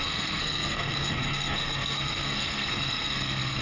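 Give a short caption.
Subaru Impreza WRX STI's turbocharged flat-four engine heard from inside the cabin on track. The engine pulls hard.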